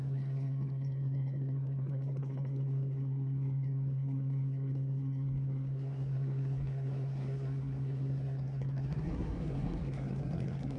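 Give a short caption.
Helicopter in flight, heard from inside the cabin: a loud, steady low drone from the engine and rotors, with a few fainter steady tones above it.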